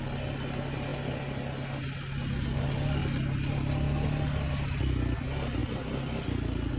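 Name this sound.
ATV engine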